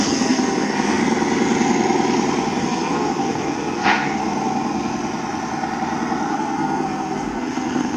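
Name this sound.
model truck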